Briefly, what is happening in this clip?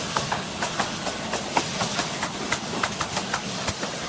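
Pneumatic coil nailers firing nails into wooden boards.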